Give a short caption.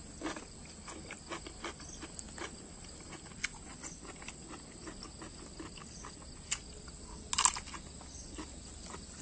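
Steady high-pitched drone of insects, crickets or cicadas, with scattered light clicks and rustles from eating rice by hand off a banana leaf and chewing.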